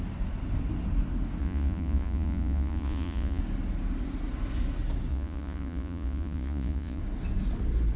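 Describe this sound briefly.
Car driving through city traffic, heard from inside the cabin.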